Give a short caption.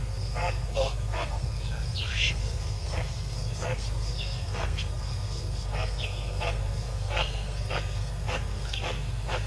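Yellow-billed ducks calling.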